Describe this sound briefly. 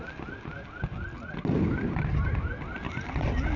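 Aerial fireworks shells bursting.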